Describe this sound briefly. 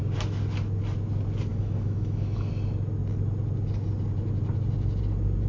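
Water brush scrubbing and stroking across watercolour paper.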